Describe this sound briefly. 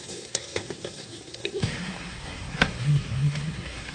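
A silicone spatula stirring and scraping tomato-sauced cauliflower rice in a frying pan: the food sizzles while the spatula clicks and scrapes against the pan.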